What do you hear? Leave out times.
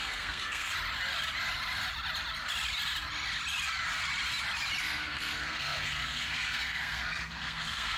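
A large flock of parakeets in a tree, screeching and chattering all together in a steady, unbroken din.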